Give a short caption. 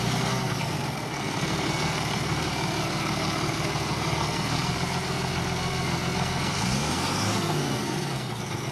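Ford 9600 tractor's turbocharged six-cylinder diesel engine idling steadily.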